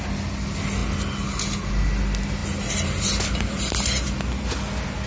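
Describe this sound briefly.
Light scratching and handling noises against a rough plastered wall.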